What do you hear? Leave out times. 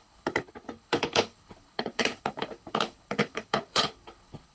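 A run of sharp, irregular knocks of hard objects.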